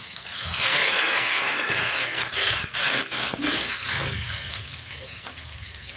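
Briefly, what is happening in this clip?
Chopped shallots and spice paste frying in hot oil in a non-stick wok.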